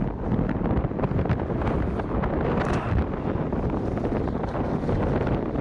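Wind buffeting the microphone of a skier's camera while skiing downhill: a loud, steady rumble, with skis scraping over the packed snow.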